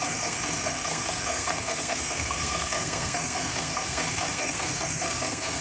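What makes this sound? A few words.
sewing machine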